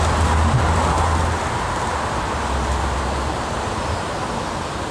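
Outdoor ambience: a steady rushing background, with a low rumble through the first three and a half seconds that then fades.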